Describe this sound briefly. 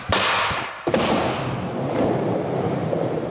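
Skateboard wheels rolling over wooden skatepark ramps, broken by several sharp clacks and thuds of the board popping and landing.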